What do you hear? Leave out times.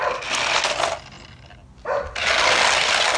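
Toy RC stunt car's electric motors whirring in bursts as it drives and spins on a concrete driveway.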